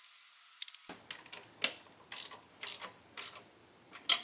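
Hand ratchet with a socket on an extension clicking as it runs a bolt down to fasten a valve-spring-compressor bracket onto the cylinder head. About a second in, sharp clicks start coming in bursts roughly twice a second, the loudest about two seconds in.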